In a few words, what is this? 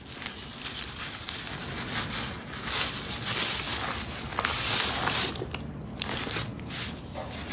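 dust bag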